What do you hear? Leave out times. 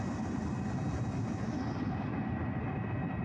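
Aircraft engine noise in flight: a loud, steady, deep drone with a thin, high, constant whine over it.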